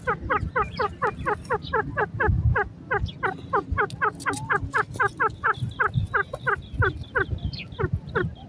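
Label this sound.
francolin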